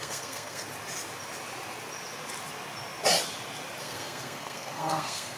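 Long-tailed macaque making a short, sharp call about two and a half seconds in, then a briefer, softer call about two seconds later.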